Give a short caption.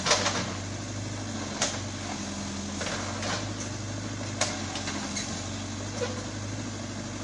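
Caterpillar 422F backhoe loader's four-cylinder diesel engine running steadily as the backhoe digs, its note shifting up and down as the arm works.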